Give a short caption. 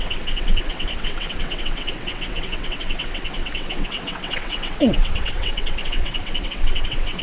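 Rainforest insects calling steadily.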